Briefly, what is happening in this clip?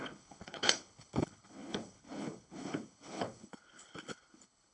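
Short wooden scrapes and knocks from hand work on wood.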